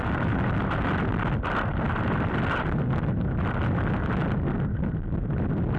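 Loud, steady wind noise buffeting the microphone of a camera on a road bike riding at speed.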